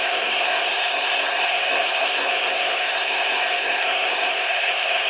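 Milling machine spindle running a dovetail cutter through the mini mill's base casting: a steady, high-pitched machine whine made of several even tones, unchanging as the cut feeds along.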